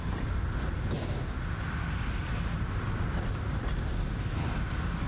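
Steady running noise of a moving narrow-gauge train heard from on board, strongest in the low end, with a few faint knocks.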